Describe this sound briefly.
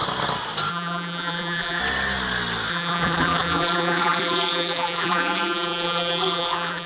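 Two-stroke engine of a Piaggio Ape three-wheeler tuned with a 130 cc Parmakit cylinder kit, revving up and down as it approaches.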